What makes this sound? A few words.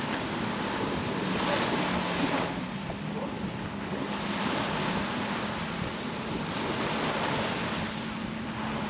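ocean waves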